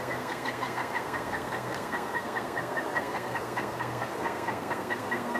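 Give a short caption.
Pileated woodpecker calling.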